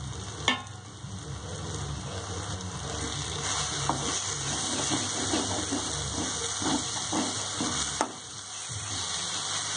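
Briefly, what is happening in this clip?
Steel spoon stirring and scraping an onion-tomato masala around a metal kadai, with a low sizzle of frying.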